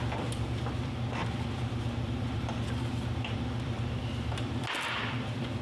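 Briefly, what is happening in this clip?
Hand tools clanking and knocking on steel engine-mount brackets and bolts during an engine install: scattered sharp knocks and clinks.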